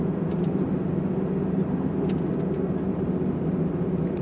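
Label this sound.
van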